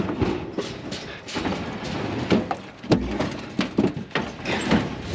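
A sheet-metal appliance being heaved and shoved onto a trailer's checker-plate steel floor: a string of metal knocks, clanks and scrapes, with a heavy thump about two and a half seconds in.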